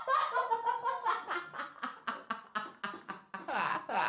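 Two young men laughing hard together in quick, repeated bursts, with louder outbursts near the end.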